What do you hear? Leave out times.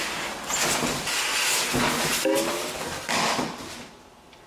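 A new upright vacuum cleaner and its plastic parts being lifted out of a cardboard box: cardboard scraping and rustling.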